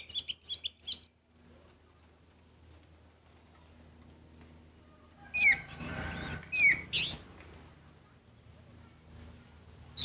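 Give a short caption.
Orange-headed thrush singing.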